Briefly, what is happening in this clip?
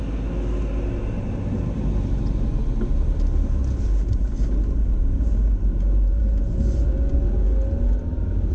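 Car interior while driving slowly: steady low rumble of the engine and tyres on the road.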